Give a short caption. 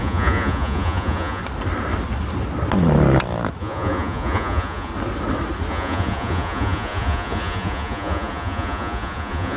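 Passenger train carriages rolling along the track and moving away, a rumble of wheels on rails that slowly fades.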